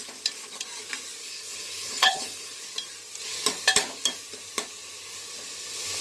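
Steel ladle stirring turmeric powder into onion-garlic masala frying in oil in a pressure cooker: a steady sizzle, louder for the first half-second, with sharp clinks and scrapes of the ladle against the pot, several in quick succession midway.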